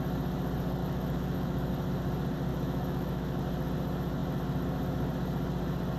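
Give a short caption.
3-megawatt diesel backup generator set running steadily inside its enclosure, a deep even drone with a low hum. It gets louder.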